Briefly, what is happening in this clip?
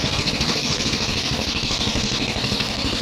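Engine-driven homemade circular saw bench running, its large blade ripping lengthwise through a teak log, with a steady engine beat under the hiss of the blade in the wood.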